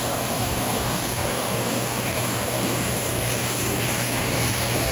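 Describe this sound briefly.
Steady rush of pool water with a constant low pump hum under it.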